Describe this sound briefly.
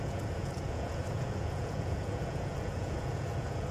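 Butter and flour sizzling steadily in a stainless steel pot as they are stirred with a wooden spoon, the first stage of a roux for white sauce, with a couple of faint spoon ticks.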